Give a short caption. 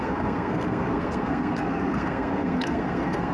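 A steady machine hum with two faint high steady tones running through it, like an appliance running in a small room. Scattered small clicks and ticks sit on top of it, fitting the handling and chewing of food close to a clip-on microphone.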